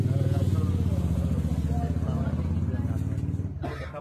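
An engine running close by with a steady low throb that fades near the end, with faint voices underneath.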